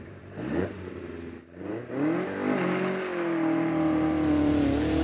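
Rally car engine revving: two quick throttle blips, then the revs climb about one and a half seconds in and hold high and steady.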